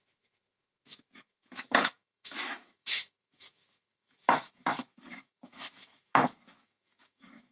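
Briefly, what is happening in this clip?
Pastry dough being gathered and kneaded by hand and rolled out with a wooden rolling pin on a worktop.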